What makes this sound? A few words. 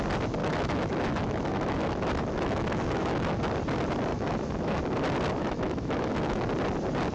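wind noise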